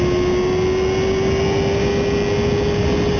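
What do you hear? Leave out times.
Sport motorcycle engine at speed on a racetrack, its pitch climbing and falling as the rider accelerates and slows.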